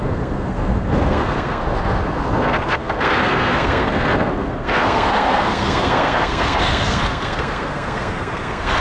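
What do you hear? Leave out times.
Airflow buffeting a paraglider pilot's camera microphone in flight: a loud rumbling rush of wind that swells and eases in gusts.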